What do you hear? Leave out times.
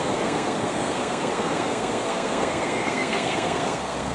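Steady rush of a wide, fast-flowing river current over a stony bed.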